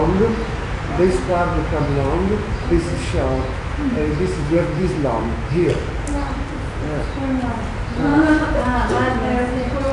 Library, Nova Gorica, Slovenia - People gathering infront the the Library
People gathering in front the covered entrance of the Library at the beginning of the rain.